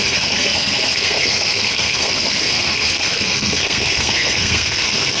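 Water running steadily through a stepped stone pond overflow weir: an even, unbroken rush.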